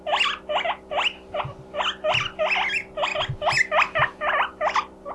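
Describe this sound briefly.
Guinea pig wheeking.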